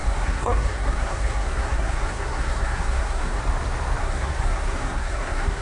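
Steady rushing of a small open creek, heard through a cheap action camera's built-in microphone, with a heavy low rumble of wind buffeting the microphone. There is a brief click under half a second in.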